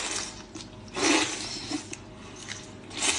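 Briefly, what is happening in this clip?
Close-up wet slurping, chewing and squelching of a whole sauce-soaked octopus, eaten and pulled apart by hand, in irregular bursts with short pauses.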